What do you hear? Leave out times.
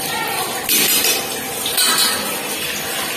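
Tap water running steadily into a ceramic washbasin, with several sharp metallic clinks of a small metal object knocking against the basin.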